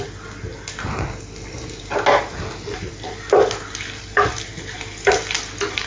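Whole spices (bay leaves, cumin seeds, star anise, cloves) sizzling in hot oil in an iron pan while they are stirred with a wooden spatula, with a few sharp clicks along the way. The spices are being fried for a tempering.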